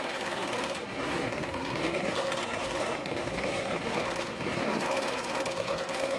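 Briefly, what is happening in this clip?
Excalibur scroll saw running steadily, its reciprocating blade cutting through thin wood.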